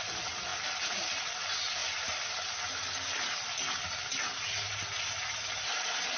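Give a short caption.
Prawns sizzling as they are lightly fried in hot oil in a metal kadai.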